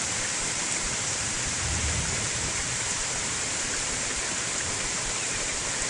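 Thunderstorm rain falling as a steady hiss, with a brief low rumble about two seconds in.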